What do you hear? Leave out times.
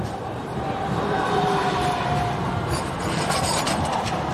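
Bombardier CR4000 tram rolling around a tight street curve at close range: a rumble of wheels on the grooved rails.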